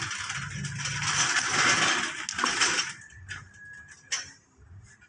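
Metal clinking and scraping as a socket wrench works the lug nuts loose on a car wheel, followed by a few separate sharp clicks.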